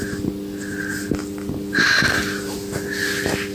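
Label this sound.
cat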